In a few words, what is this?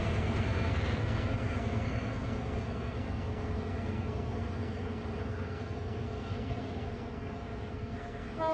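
train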